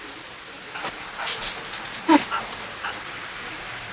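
Several short, high animal whimpers. The loudest comes a little past halfway.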